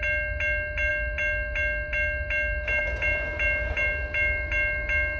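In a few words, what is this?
crossing bell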